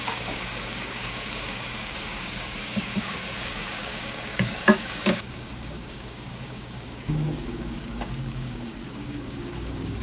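Onion-tomato masala sizzling in a stainless steel pan just after a splash of water, with a few sharp knocks of the wooden spatula against the pan. About five seconds in, the sizzle drops to a softer, quieter frying sound.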